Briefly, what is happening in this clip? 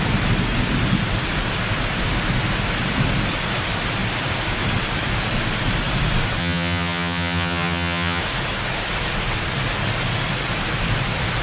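Steady rain falling.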